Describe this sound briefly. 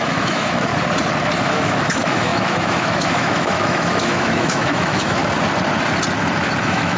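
1988 International ACCO 1850D fire truck's diesel engine idling steadily.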